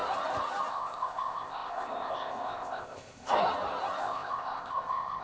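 A crowd laughing: dense, continuous laughter that drops out briefly a little past halfway, then comes back.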